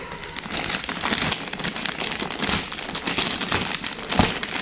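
Clear plastic wrapping crinkling and crackling continuously as a child's hands pull at it to unwrap a toy, with a sharper crackle near the end.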